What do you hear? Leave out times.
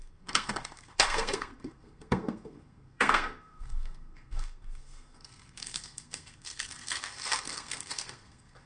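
Upper Deck hockey card packs being torn open by hand: the wrappers tear and crinkle in irregular short bursts, with cards shuffled and set down in between.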